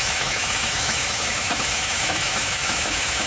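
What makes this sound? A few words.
hiss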